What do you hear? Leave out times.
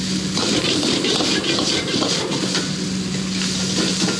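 Fried rice sizzling in a hot wok over a gas burner while a metal wok ladle scrapes and clinks against the pan, stirring it. A steady low hum runs underneath.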